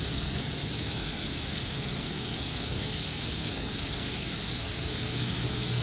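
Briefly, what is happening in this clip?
Water from a burst underground main jetting up in a tall spray, a steady rushing hiss.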